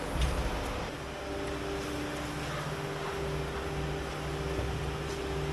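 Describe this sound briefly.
Kubota skid steer loader's diesel engine running steadily as it works in the barn.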